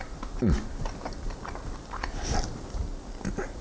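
A man biting and chewing a piece of firm Alpine-style cheese: quiet mouth noises and small clicks. A short falling-pitched sound stands out just over half a second in.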